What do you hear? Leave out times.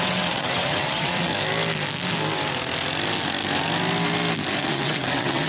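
Gas string trimmer running loud and close, its engine pitch rising and falling again and again as the throttle is worked while cutting through tall, overgrown grass.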